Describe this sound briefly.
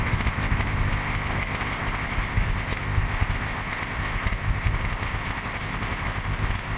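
Briggs & Stratton Animal single-cylinder four-stroke kart engine running hard at racing speed, heard on board the kart. The engine sound is loud and steady, with only small shifts in engine note.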